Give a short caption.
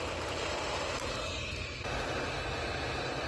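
Hot air gun running, its blower giving a steady rushing hiss.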